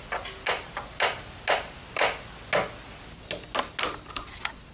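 Small plastic doll's feet tapping on the rungs of a plastic toy playground ladder as the doll is walked up it: five even taps about half a second apart, then a quicker run of lighter clicks.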